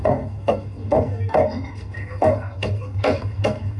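Kitchen knife slicing a cucumber on a white plastic cutting board: a steady run of short chops, about two to three a second.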